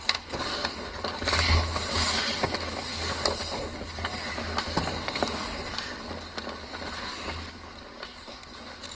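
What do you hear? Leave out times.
Ice skates scraping and carving on the ice near the net, with sharp clacks of sticks and puck.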